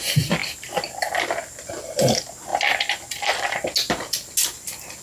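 Ice cubes clicking and rattling in a clear plastic cup, with sipping and mouth sounds as a cocktail is drunk. There are irregular small ticks throughout and a few sharper clicks near the end.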